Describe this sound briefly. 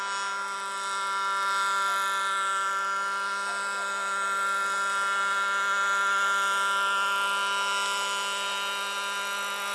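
Scale model Sikorsky HO3S-1G helicopter's combustion engine running at a steady pitch in flight.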